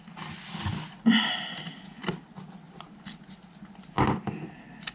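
Plastic clips on a car rev counter's housing being pried with a thin metal pick: light scraping and small clicks, then a loud sharp snap a little after four seconds as a clip lets go.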